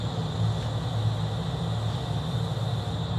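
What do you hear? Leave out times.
Steady low mechanical drone of running machinery, unchanging throughout, with a faint steady high whine above it.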